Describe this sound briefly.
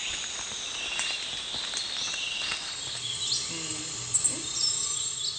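Tropical forest insects calling.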